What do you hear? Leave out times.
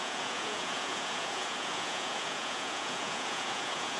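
Heavy rain falling in a steady, even downpour.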